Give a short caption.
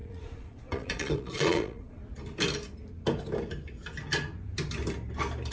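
Stainless steel flatware clicking and clinking against a plastic cutlery holder as the pieces are dropped one by one into its slots: a string of irregular sharp clicks and knocks.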